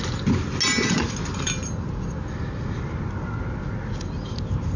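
Small rusty metal parts clinking and rattling against each other as hands rummage through a cardboard box of them: a few sharp clinks and one short rattle in the first two seconds.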